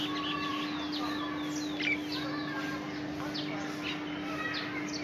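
Many small birds chirping in quick, short, downward-sweeping calls, over a steady low hum.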